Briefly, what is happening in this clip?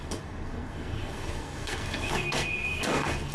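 Wall-mounted payphone being handled: sharp clicks and knocks of the handset and keypad.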